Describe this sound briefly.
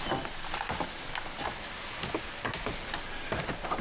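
GMC Envoy's plastic rear door trim panel being pushed and worked onto the door, with many scattered clicks, taps and knocks of plastic against the door as it is seated into the top groove.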